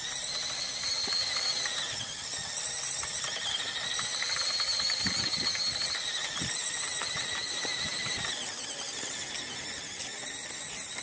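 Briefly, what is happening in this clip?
WPL B-16 RC 6x6 truck's electric motor and metal gear drive whining. The pitch rises and falls as the truck speeds up and slows down.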